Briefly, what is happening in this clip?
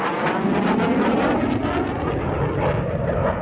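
Denel Cheetah C fighter jet's single Atar turbojet, a loud steady jet noise with a slowly sweeping, phasing tone as the jet flies past and climbs away.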